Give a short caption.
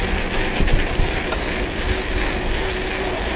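Bicycle riding heard through an action camera's microphone: a steady low rumble of tyres and wind buffeting.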